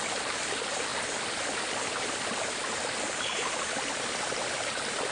華龍巷, 種瓜坑溪, 南投縣 - stream
Cicada sounds, stream, Headwaters of the river
Zoom H2n MS+XY